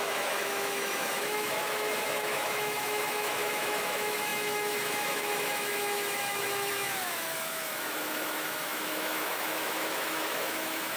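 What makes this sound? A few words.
model airplane motor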